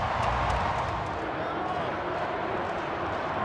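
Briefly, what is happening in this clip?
Large stadium crowd: a steady hubbub of many voices with scattered shouts and clapping.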